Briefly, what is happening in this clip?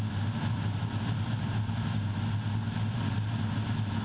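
Cockpit noise of a Grumman Ag Cat's Garrett TPE331-6 turboprop engine and propeller running steadily in flight, a loud constant drone with a strong low hum. The airframe gives off a resonance that is uncomfortable to the ear.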